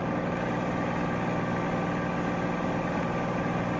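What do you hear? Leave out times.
Cessna 182T's six-cylinder Lycoming IO-540 engine and propeller running steadily at climb power, a constant drone heard inside the cabin.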